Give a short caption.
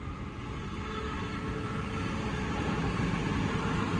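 Sydney Trains Waratah double-deck electric train running past on the far track.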